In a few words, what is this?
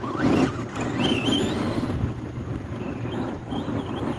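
RC truck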